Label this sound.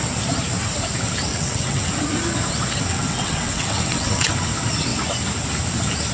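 rooster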